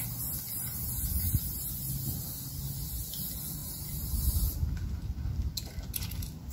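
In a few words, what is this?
spray can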